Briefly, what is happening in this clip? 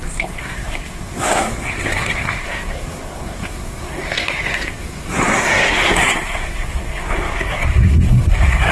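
Water buffalo bathing in a pond, with a dozen or so short splashes of water.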